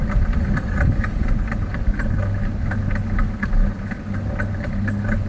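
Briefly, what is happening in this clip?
Bicycle rolling over concrete walkways and cracked asphalt: a steady rumble with continual small rattles and clicks.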